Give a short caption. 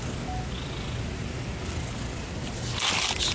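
Cat purring close to the microphone, a steady low rumble.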